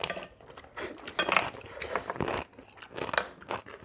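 People eating a rice-bowl meal: chewing and biting, with scattered short clicks and knocks of cutlery and dishes.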